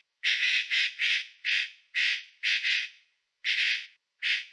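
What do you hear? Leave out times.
Parrot squawking.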